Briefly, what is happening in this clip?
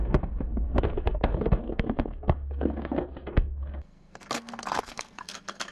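A car tyre rolling over a toy truck and trailer.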